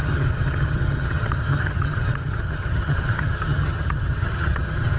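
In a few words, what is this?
side-by-side engine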